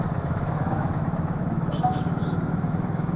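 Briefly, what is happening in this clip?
Motorcycle engine running steadily at low road speed, a constant low engine note with light street traffic around it.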